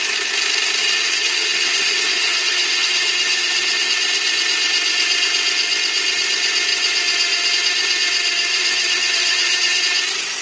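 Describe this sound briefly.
Bosch PBD 40 bench pillar drill running steadily with a high whine as its twist bit cuts into a steel bar.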